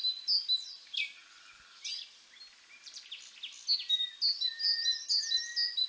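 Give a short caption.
Songbirds chirping repeatedly in short, high phrases.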